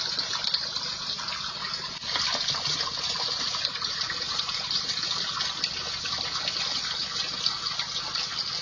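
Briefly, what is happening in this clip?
Pond water splashing and gushing steadily at the surface of a koi pond.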